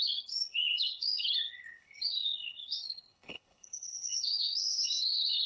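Songbird singing: quick bursts of high chirping notes, a brief pause, then a longer run of notes that slowly falls in pitch from about four seconds in.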